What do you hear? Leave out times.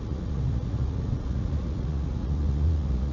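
A steady low background rumble that never changes, with no other sounds.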